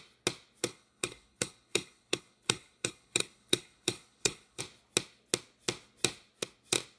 Sound effects > Objects / House appliances
Pen tapping 1
pen tapping on a desk